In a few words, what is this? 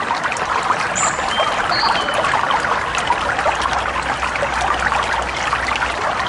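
stream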